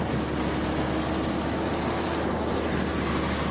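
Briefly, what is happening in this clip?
Rice combine harvester running steadily under load as it cuts and threshes rice: a constant engine and machinery drone with a steady hum.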